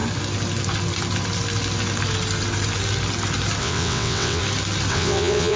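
Pork, green beans and eggplant slices frying in a pan, a steady sizzle, with one light knock about a second in.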